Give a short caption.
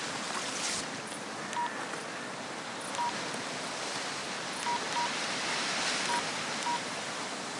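Mobile phone keypad beeping as a number is tapped in: six short, identical beeps at uneven intervals, two of them close together. Behind them is steady sea surf and wind noise.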